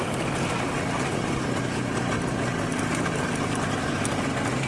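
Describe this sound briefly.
IZh Jupiter motorcycle with sidecar, fitted with a Jupiter-4 two-stroke twin engine, running under way. The engine note holds fairly steady, shifting a little in pitch as the revs change.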